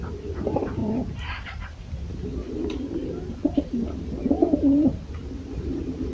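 Domestic pigeons cooing: several low, rolling coos that waver in pitch, about half a second in and again around three to five seconds in, with faint clicks in between.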